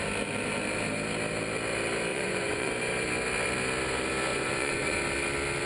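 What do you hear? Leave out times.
Suzuki Raider 150 motorcycle's single-cylinder engine running while riding, with steady wind rush over the microphone.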